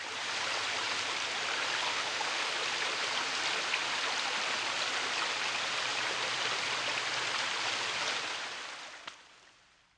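A steady rush of water, an even hiss-like noise with no rhythm or pitch, that fades out about eight and a half to nine and a half seconds in, drops to a brief silence, then starts rising again near the end.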